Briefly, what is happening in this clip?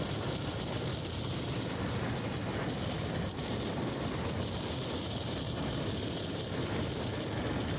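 Express passenger train running steadily at speed: a continuous loud rumble and rush of wheels on rail, with rain mixed in.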